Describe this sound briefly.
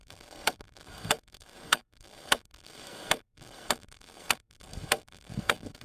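A Blind Horse Knives Pathfinder 1 knife chopping into an oak stick on a log.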